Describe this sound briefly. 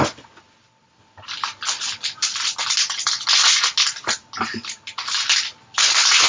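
Trading-card box and foil card-pack wrapper handled and torn open.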